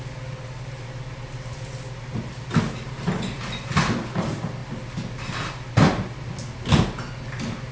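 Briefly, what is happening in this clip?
Things being handled and moved about in a plastic storage tote.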